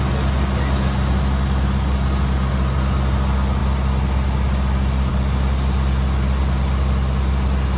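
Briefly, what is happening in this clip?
Single-engine piston airplane's engine and propeller droning steadily, heard inside the cockpit in flight.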